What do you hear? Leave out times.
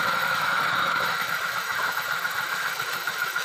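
Yamaha V Star 650 V-twin motorcycle engine idling steadily.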